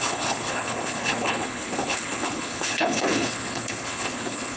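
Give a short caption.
A utility knife scoring and punching through the sheet-metal gutter bottom to cut a downspout outlet hole.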